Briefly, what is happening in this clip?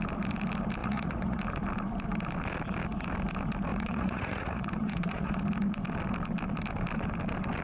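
Mountain bike rolling over a rough dirt trail, heard from a camera mounted on the bike: a steady rumble of tyres and wind, with constant small rattles and knocks from the bike and mount.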